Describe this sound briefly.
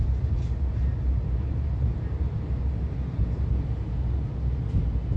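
Siemens Combino low-floor tram running, heard from inside the passenger cabin: a steady low rumble of wheels and running gear on the rails.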